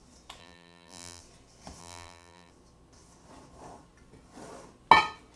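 Hands tossing raw chicken pieces in flour in a stainless steel mixing bowl, soft scattered rustling. A little after four and a half seconds in, one loud ringing metallic clang as the steel bowl is knocked or set down.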